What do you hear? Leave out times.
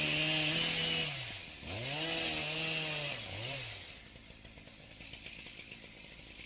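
Chainsaw running at full throttle, cutting into a large tree trunk with a loud hiss of chips.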